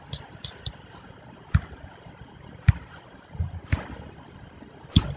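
Four sharp clicks about a second apart, with a few fainter ticks between them, made while picking the pen and colour in on-screen drawing software.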